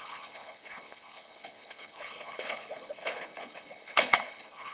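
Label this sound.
bamboo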